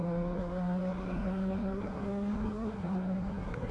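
2023 Kawasaki ZX-10R's inline-four engine pulling hard under acceleration, its pitch climbing steadily and then dropping briefly about three seconds in as it shifts up a gear. Wind noise runs underneath.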